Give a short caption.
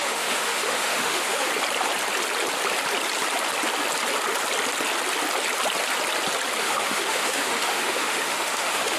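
Steady rush of flowing stream water, an even, unchanging hiss.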